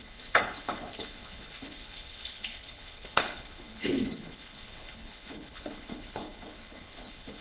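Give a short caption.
A steel ladle stirring onions and dried red chillies frying in oil in a steel kadai, with sharp, irregular clinks of the ladle against the pan over a faint sizzle.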